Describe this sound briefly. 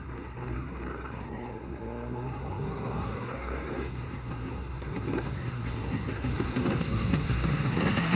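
80cc two-stroke bicycle engine kit on a Schwinn Stingray chopper, running on 32:1 premix.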